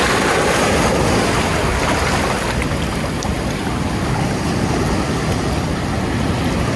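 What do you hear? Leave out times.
Small ocean waves lapping onto a sandy shore and washing through scattered lava rocks: a steady surf wash that swells several times as waves come in.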